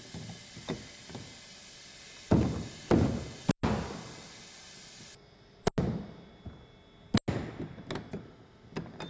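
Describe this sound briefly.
Hammer blows on a locking-ring tool, driving a fuel tank sending unit's plastic locking ring round to lock it.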